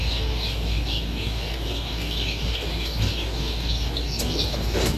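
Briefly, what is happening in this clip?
Dozens of newly hatched chicken chicks peeping all at once, a dense, unbroken chorus of rapid high chirps, over a steady low hum.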